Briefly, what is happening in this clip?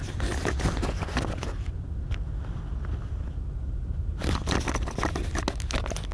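Steady low hum of a Bombardier Regio 2N electric train standing at the platform, broken by two spells of loud crackling.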